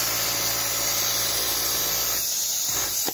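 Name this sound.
sewing machine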